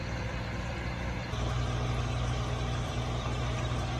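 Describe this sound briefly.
Aquarium pump running.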